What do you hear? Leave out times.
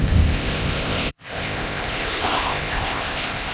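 Heavy monsoon rain falling, with water running and splashing where it has flooded the floor.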